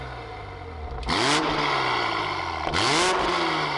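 2020 Toyota GR Supra's turbocharged 3.0-litre inline-six, breathing through a catless Fi Exhaust valved system with the valves open, revved twice from idle. Each rev climbs quickly and falls back more slowly to a steady idle.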